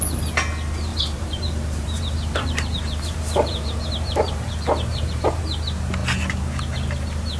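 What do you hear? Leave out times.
Birds calling outdoors: a quick run of short high chirps with scattered sharper calls, over a steady low hum.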